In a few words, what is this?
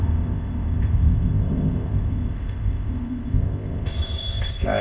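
timer chime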